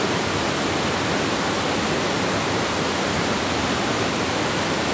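Steady rush of muddy river water flowing between boulders.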